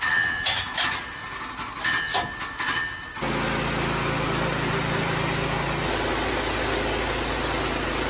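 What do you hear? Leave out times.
Woodland Mills HM122 portable bandsaw mill's gas engine running steadily while the band blade saws through a black spruce log.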